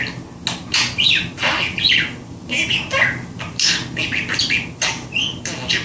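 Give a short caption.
Budgerigar chattering in a quick, irregular run of short chirps and squawks.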